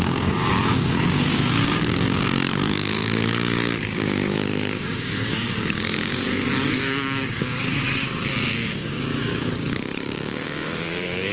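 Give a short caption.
Several vintage twinshock and evo-era motocross bikes racing past, their engines rising and falling in pitch over and over as the riders accelerate and back off.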